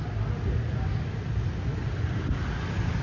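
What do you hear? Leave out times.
Low, steady engine rumble of street traffic as a car and motor scooters pass close by.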